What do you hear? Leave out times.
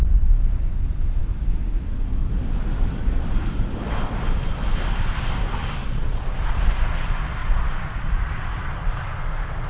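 Jet airliner flying past low.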